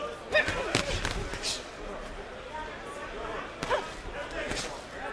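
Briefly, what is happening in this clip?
Boxing gloves landing on a boxer: several sharp smacks.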